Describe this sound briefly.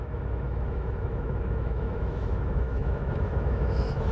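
Steady low diesel rumble of a harbour tug's engine working.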